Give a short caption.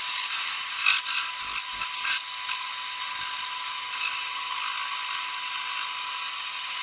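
Metal parts rubbing and knocking as a cast-iron table bracket and collar are worked onto a steel drill press column.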